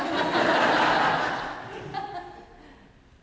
Crowd small Laugh